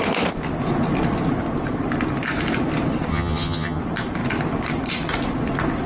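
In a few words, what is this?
paper bag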